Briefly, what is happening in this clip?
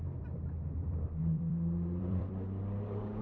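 BMW M4 F82's S55 twin-turbo inline-six running through a straight-piped AWE track exhaust under throttle.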